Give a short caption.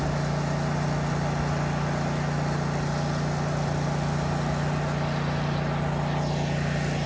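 Truck engine running steadily at an even speed, a low, unchanging engine note.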